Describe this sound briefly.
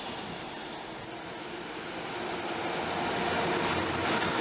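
ICE high-speed train running past along the platform close up: a steady rush of wheels on rails.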